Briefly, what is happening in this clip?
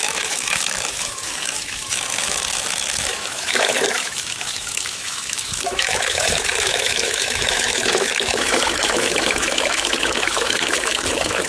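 Running water splashing onto stones and pouring into a metal basin of fresh greens, with hands swishing the greens through the water to wash them.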